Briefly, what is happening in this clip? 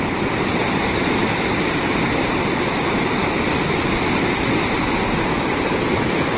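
Steady rushing of a fast mountain river running over rapids and stones: an even wash of water noise.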